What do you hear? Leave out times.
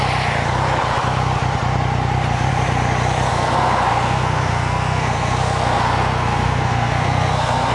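Yamaha MT-09's three-cylinder engine idling steadily at a standstill.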